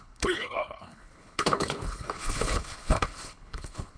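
Cardboard shipping box being opened by hand: after a quiet start, the flaps are pulled apart with dense scraping and rustling of cardboard and tape, dotted with a few sharp knocks, from about one and a half seconds in.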